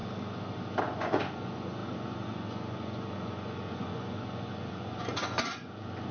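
Metal pieces clinking and clattering as they are handled: two sharp clanks about half a second in and a short burst of clatter a little past five seconds, over a steady machine hum.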